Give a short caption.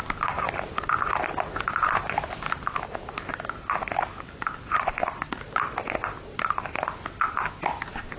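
Shaving cream foam squished and worked right up close to a 3D-audio microphone.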